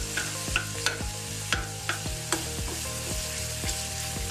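Chopped garlic sizzling in hot oil in a kadhai, stirred with a steel spoon that clicks and scrapes irregularly against the pan.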